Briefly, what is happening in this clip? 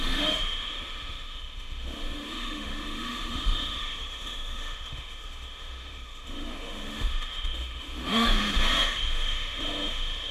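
Small dirt bike engine running and revving up repeatedly as it is ridden, about five rises in pitch, with a steady low rumble of wind on the microphone.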